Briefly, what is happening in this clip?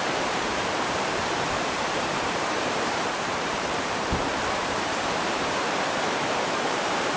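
Fast mountain stream rushing over rapids.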